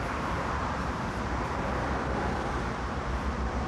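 Passing road traffic: an even rush of vehicle noise over a low rumble, swelling in the middle and easing off near the end.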